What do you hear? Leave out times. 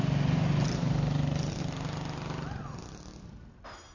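Small minibike engine running steadily.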